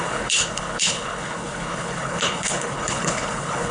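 Sharp clicks of a pocket lighter being struck to burn and seal the end of a polypropylene cord: two about half a second apart near the start, two fainter ones about two and a half seconds in.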